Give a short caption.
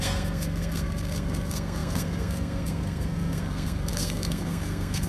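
A cat licking a squeeze-tube cat treat: faint, quick, wet tongue clicks.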